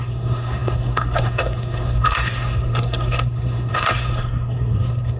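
Handling noise from a 12-gauge shotgun being readied and carried: a few sharp clicks and knocks, the loudest about two and a half seconds in and again about four seconds in, over a steady low hum.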